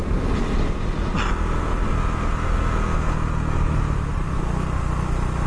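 Husqvarna Svartpilen 401's single-cylinder engine, fitted with a Leo Vince LV-10 exhaust, running steadily as the motorcycle is ridden along.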